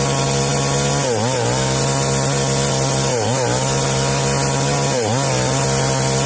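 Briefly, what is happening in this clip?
Small New Paxton chainsaw cutting into the trunk of a jengkol tree during felling. The engine runs at high revs.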